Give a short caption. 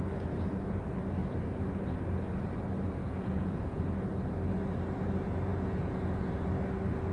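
Container ship's diesel engine heard from shore as a steady low drone with a constant hum.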